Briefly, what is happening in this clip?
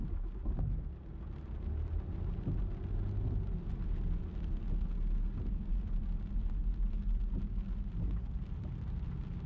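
Rain on a car being driven through city streets.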